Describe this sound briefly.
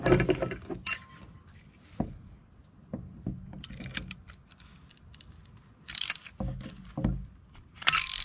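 Small metal bolts and nuts clinking and hand tools being picked up and set down on a plastic workbench: a string of separate, irregular clinks and knocks.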